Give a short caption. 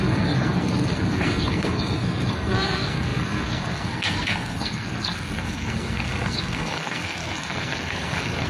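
Chicken adobo with potatoes boiling in a metal pot, a steady bubbling of the simmering sauce.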